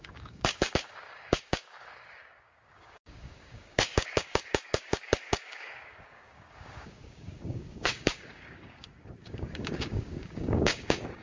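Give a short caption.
Ruger 10/22 semi-automatic .22 LR rifle in an AR-15-style chassis being fired in quick strings of sharp shots.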